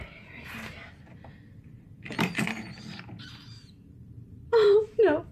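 A woman's distressed voice: soft, shaky breathing at first, then near the end a wavering, whimpering cry. A few sharp clicks sound about two and a half seconds in.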